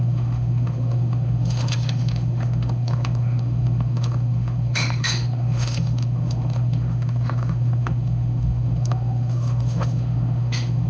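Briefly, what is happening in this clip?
Soft crackling and squishing of a plastic piping bag being squeezed as cream is piped out, with a few sharper clicks, over a steady low hum.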